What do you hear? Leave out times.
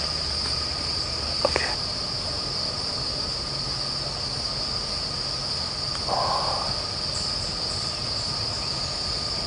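Steady chorus of crickets, a continuous high shrill.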